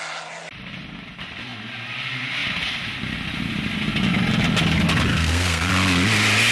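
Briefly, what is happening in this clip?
Mitsubishi Lancer Evo IX rally car's turbocharged four-cylinder engine accelerating hard, its pitch climbing and dropping back at each upshift. It repeats over several passes.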